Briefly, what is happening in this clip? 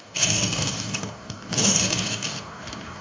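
Small Lego monster truck handled on a wooden tabletop.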